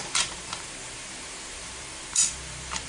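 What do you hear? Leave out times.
Scattered metallic clicks and taps from handling the steel parts of an angle grinder cutting stand and turning its clamp screw with a screwdriver, over a low rumble of handling.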